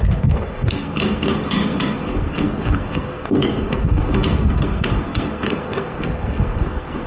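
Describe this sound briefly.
Laser-cut steel parts and bolts of a 2x82-inch belt grinder being handled and fitted together by hand: scattered metal clicks, clinks and rattles, with gloved hands rubbing on the parts.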